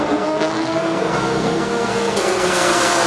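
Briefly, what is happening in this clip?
Race car engines passing at speed, their pitch rising and falling with throttle and gear changes, with more than one car heard at once at times.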